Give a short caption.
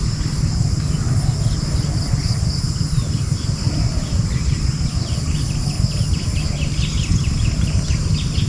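Insects chirping steadily in several high-pitched continuous trills, over a low steady rumble.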